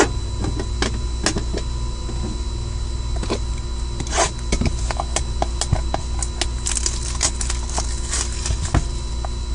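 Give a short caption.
A trading-card box and its tin case being handled and opened: scattered clicks, taps and short rustles, with a few louder clusters, over a steady background hum.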